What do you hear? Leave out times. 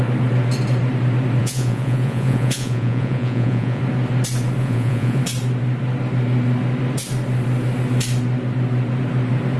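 Steady hum of a spray booth's built-in extraction fan.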